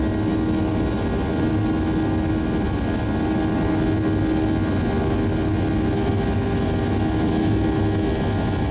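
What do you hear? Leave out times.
Steady drone of an airliner's jet engines at low power, heard inside the passenger cabin while the plane rolls on the ground, with a constant hum over a rumble.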